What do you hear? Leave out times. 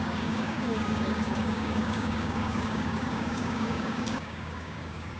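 Diesel engine of a Matisa track maintenance machine running with a steady hum.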